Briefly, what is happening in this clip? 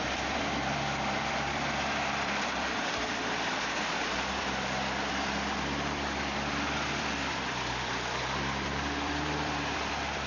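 Off-road 4x4 engines working hard through deep mud ruts, over a constant wash of churned mud and water. First a UAZ off-roader's engine holds fairly steady revs, with its pitch shifting in steps.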